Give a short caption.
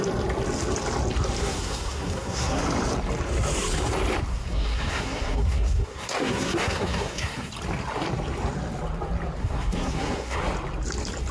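Water trickling and splashing as elephants drink from a waterhole with their trunks, with a few short splashes standing out.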